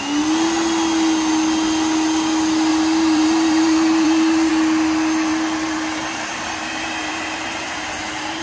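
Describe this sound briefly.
iLife B5 Max robot vacuum starting a cleaning run.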